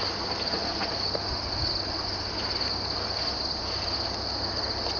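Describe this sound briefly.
Crickets chirping steadily in a continuous high, pulsing trill.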